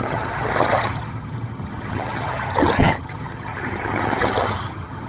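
Small waves lapping on a gravel shore, swelling and fading every second or two, with one sharp knock about two and a half seconds in.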